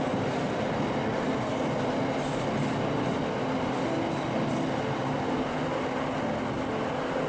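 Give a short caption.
Container freight train passing at speed, its wagons rolling by with a loud, steady noise of steel wheels on the rails.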